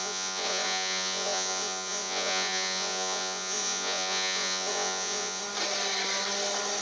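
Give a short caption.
Small electric motor of a motion-activated owl bird scarer running its wing-flapping mechanism.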